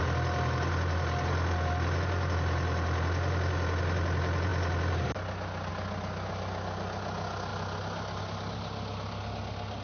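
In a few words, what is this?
tractor engine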